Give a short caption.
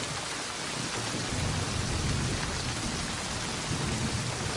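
Steady heavy rain hiss.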